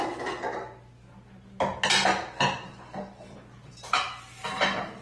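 Dishes and cutlery being handled in a kitchen: several clattering knocks and clinks in short groups, over a steady low hum.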